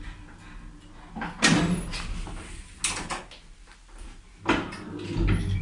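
Elevator door and lock mechanism of a 1978 ZREMB passenger lift clunking three times, spaced about a second and a half apart. A low hum sets in near the end.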